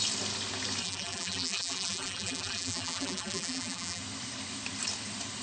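Breaded banana fritters deep-frying in hot oil in a wok: a steady sizzle and hiss with light crackling. There is one sharp tap about five seconds in.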